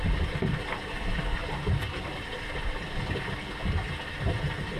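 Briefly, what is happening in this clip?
Water lapping and sloshing against the hull of a drifting fishing boat.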